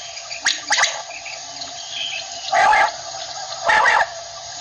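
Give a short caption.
Common quail calling over and over.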